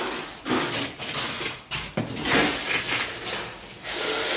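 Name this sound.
dowel installation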